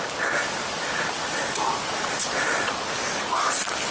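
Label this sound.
breathing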